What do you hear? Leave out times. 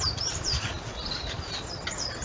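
Winter forest birdsong: small birds chirping high, quick repeated notes throughout.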